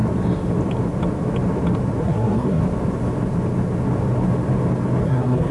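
Cabin noise inside a 2015 BMW X1 on the move: a steady low drone of its 2.0-litre petrol engine and road noise, with a few faint ticks.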